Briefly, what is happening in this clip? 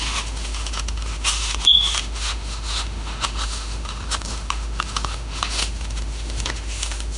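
Paper rustling and crinkling as hands fold and handle paper strips around a rolled paper tube.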